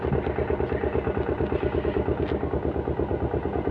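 A small engine running steadily at idle with an even, rapid beat.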